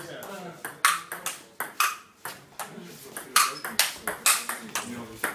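Table tennis ball clicking back and forth between bats and table in a fast rally, a sharp hit or bounce every fraction of a second with an irregular rhythm.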